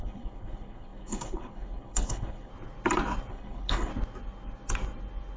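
Computer mouse clicking: about seven short, separate clicks at uneven intervals, two of them close together like a double-click.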